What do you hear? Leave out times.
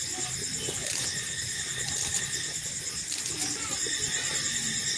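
Steady high-pitched chirring of crickets and other insects.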